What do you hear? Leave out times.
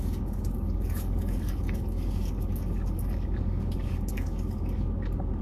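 Close-up eating sounds: McDonald's french fries being chewed and crunched with soft mouth noises, over a steady low hum.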